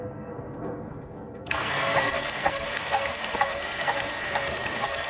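Volkswagen Jetta engine cranked over by its starter for a compression test. The cranking starts abruptly about one and a half seconds in and keeps up an even, rhythmic beat. The cylinder under test reads only about 50 psi, which the mechanic puts down to a blown head gasket.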